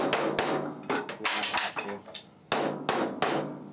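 Claw hammer striking a wooden block held over a new ball bearing, driving the bearing into its seat in the electric motor's end bell. The blows come in quick runs of several a second, with short pauses between runs.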